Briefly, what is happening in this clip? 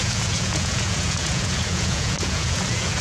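Steady rain falling on wet ground, with a few sharp ticks.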